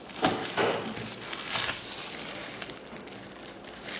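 Crackling rustle of plastic wrapping being handled, with two light knocks in the first second.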